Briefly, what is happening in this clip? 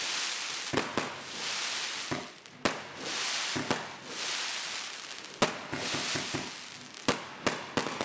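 A 50-shot 1.25-inch firework cake firing in sequence.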